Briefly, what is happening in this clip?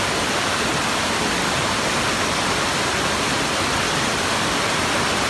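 Rushing water, a steady even hiss that does not change.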